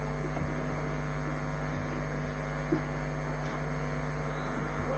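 Steady, unchanging machine-like hum made of several constant tones, with a single faint click about three seconds in.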